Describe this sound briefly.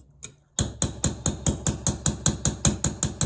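Small hammer tapping metal on metal, driving a 5.5 mm Allen key into a corroded, seized cylinder screw on a Stihl 090 G chainsaw to seat the key and shock the screw loose. A few strikes come first.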